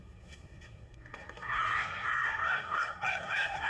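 Several women shrieking in short, overlapping high cries that start a little over a second in, as they slip and fall into a pile of cow dung. A thud of the fall comes near the end.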